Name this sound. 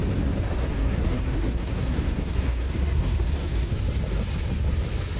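freight train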